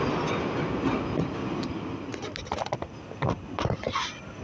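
Tram rolling away along the rails, its running noise fading, with a few sharp clicks and knocks over the last couple of seconds.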